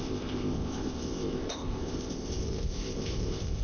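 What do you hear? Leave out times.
Steady low rumble of road traffic.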